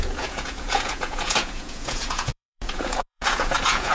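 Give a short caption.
A cardboard trading-card hobby box is torn open and handled, with scattered clicks and scrapes.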